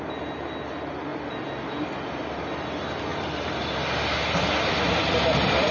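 Express passenger train approaching on electrified track, its rumble growing steadily louder.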